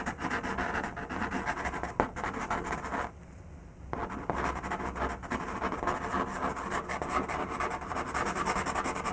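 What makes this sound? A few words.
pastel pencil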